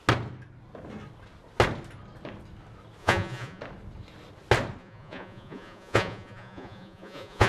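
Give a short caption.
A metal-sheathed entry door being kicked hard again and again.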